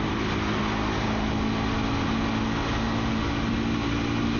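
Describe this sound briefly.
Brixton motorcycle engine running under way over a steady rushing noise.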